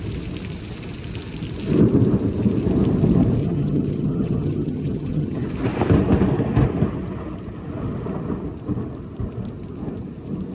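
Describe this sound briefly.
Rain falling steadily, with four rolls of thunder.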